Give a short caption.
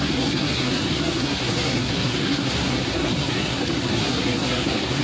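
A motorboat's engine running steadily at a constant speed, with a fast, even low throb and an unchanging pitch.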